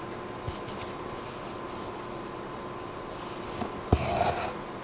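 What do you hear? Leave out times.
Needle and thread being worked by hand through lace: soft rustling and rubbing as the thread is drawn through the stitches.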